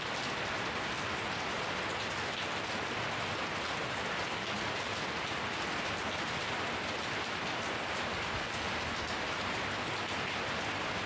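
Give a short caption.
Steady rain falling on a wet concrete yard and leafy plants: an even hiss dotted with many small drop taps.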